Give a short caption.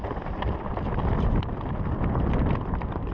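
Wind rushing over an action camera's microphone as a mountain bike descends a rocky trail, with scattered knocks and rattles from the tyres and bike over loose stones.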